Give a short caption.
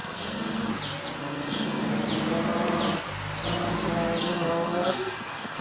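Rooster crowing among other drawn-out animal calls.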